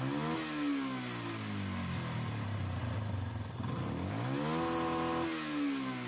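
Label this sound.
motorcycle engine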